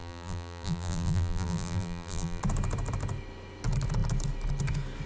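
Typing on a computer keyboard: a run of irregular key clicks as a short name is typed into a text field.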